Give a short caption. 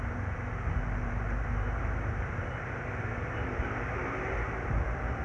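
Steady low rumble of background engine noise.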